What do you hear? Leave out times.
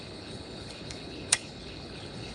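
Steady high-pitched drone of insects, broken by a few sharp knocks.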